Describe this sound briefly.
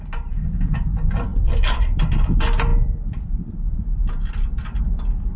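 Aluminum kayak launch frame and its bolts being handled: scattered metallic clicks and clinks as bolts are slid into place and nuts and washers are threaded on by hand.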